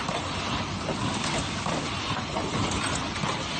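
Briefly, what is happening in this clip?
Automatic cartoning machine running at 40 cycles a minute: a steady mechanical clatter with frequent sharp clicks and knocks from its moving parts.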